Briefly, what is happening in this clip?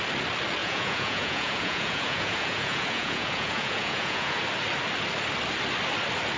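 Steady, loud rushing noise of wind and water spray from a small open motorboat running at high speed, with no engine note standing out.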